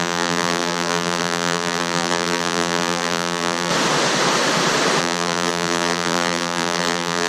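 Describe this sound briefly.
River water rushing steadily, an even wash of noise that does not change.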